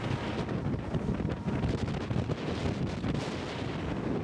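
Gusty, turbulent wind buffeting the microphone, loud and fluttering unevenly in strength.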